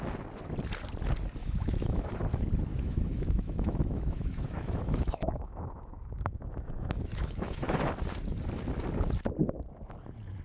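Choppy sea water splashing and sloshing around a camera held at the surface, with wind buffeting the microphone. The sound turns duller for a second or two about halfway through and again near the end.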